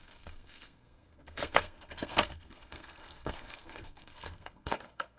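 Foil-wrapped trading-card packs crinkling as they are handled and pulled out of an opened cardboard card box, with several sharp crackles, the loudest about one and a half seconds in.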